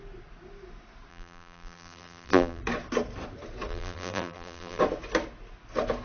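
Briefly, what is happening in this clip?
Handling of an RC rock crawler's hard plastic body on a workbench.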